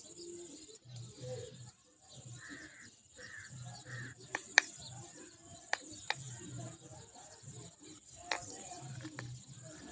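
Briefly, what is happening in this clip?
Pieces of a baked clay pot being bitten and chewed close to a microphone: a few sharp snaps and crunches scattered through, with short bouts of low, rhythmic chewing.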